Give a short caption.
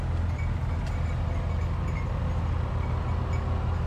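Diesel farm machinery, a Kubota combine harvester and a small tractor, running steadily in a low, unbroken hum.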